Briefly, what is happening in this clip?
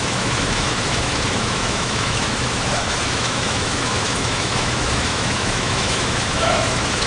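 Steady rain falling in an even hiss, with a few sharp ticks of heavier drops.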